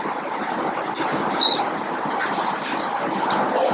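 Felt-tip marker writing capital letters on paper: faint short scratches of the tip, with a brief squeak a little before two seconds in and one louder stroke near the end, over a steady low hiss.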